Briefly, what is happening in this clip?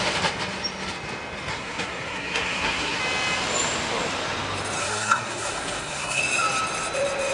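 Tram running on curved street track, its steel wheels giving a steady high squeal, with a run of rapid clacks over rail joints and switches as a 1928 Peter Witt-type tram passes close by.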